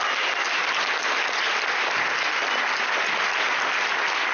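Audience applauding steadily, a dense even clapping with no break.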